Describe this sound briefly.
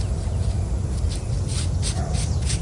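Gloved hands tearing and pulling grass from around a headstone's base, a string of irregular short rustling rips over a steady low rumble.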